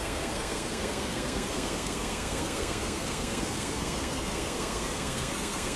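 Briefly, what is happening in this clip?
Rushing muddy floodwater pouring across a road, a steady loud rush of water.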